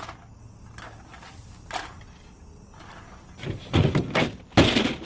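RV trailer door: a quick cluster of loud knocks and rattles about four seconds in, after a few faint clicks.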